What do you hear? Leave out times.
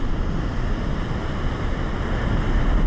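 Heavy ocean surf breaking and washing up over the sand around the angler's feet, with wind rumbling on the microphone.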